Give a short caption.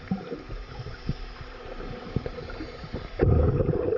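Nokta Makro Pulse Dive underwater metal detector beeping: a high tone pulsing rapidly in five bursts.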